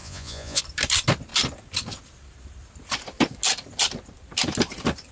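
Ratcheting wrench clicking in short, irregular runs of sharp metal clicks as the bolts holding the stool's wheel brackets to its steel tray are tightened.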